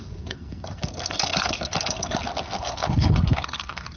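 Water poured from a plastic bottle into a metal camping-stove pot, filling it for a brew, with a running splash and a brief low thump about three seconds in.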